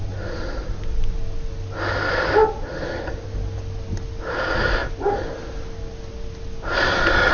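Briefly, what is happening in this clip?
A person breathing audibly close to the microphone.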